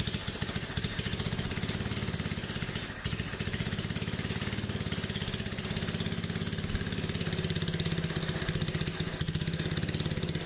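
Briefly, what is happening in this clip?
Junior dragster's small single-cylinder engine, running on methanol, idling steadily.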